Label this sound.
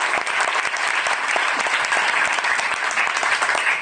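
applause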